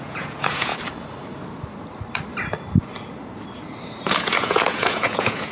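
Brown paper bag of milk paint powder crinkling as it is handled and opened, a dense run of crackles late on, with a single low knock a little earlier as a ceramic cup is set down on a wooden table.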